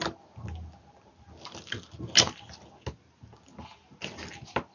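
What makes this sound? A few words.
slime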